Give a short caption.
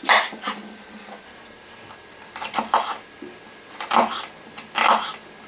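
Kitchen knife cutting through a peeled onion and knocking on a wooden cutting board: five sharp knocks at uneven intervals.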